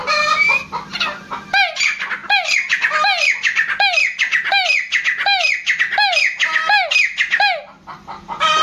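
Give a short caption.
Gray francolin calling.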